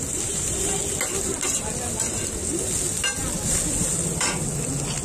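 Beef tripe sizzling on a large flat metal griddle while a metal spatula scrapes and knocks against the griddle, turning the pieces. The sizzle is a steady hiss, broken by several sharp clacks at irregular intervals.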